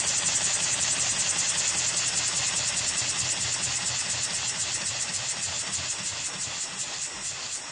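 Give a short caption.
Small two-cylinder model air engine with clear cylinders running on compressed air: a steady hiss of escaping air with a fast, even pulse.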